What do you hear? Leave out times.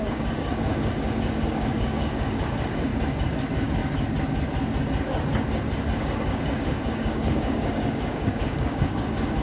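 Isuzu 4JA1 four-cylinder diesel engine running with a steady, even diesel clatter and hum.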